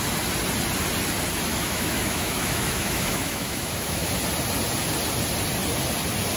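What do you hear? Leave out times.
Storm-swollen mountain creek in flood, whitewater rushing down a rocky gorge and over boulders as a steady, powerful rush of water.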